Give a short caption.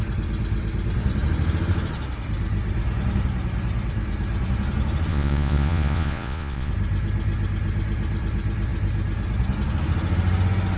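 BMW N54 twin-turbo straight-six engine idling steadily.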